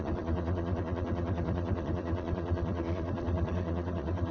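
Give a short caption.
Loaded truck's diesel engine running with a steady, fast clatter, heard from inside the cab.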